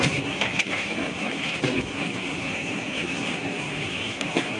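Chicken masala frying in oil on a large flat griddle: a steady sizzle, with a few sharp clicks near the start and again near the end.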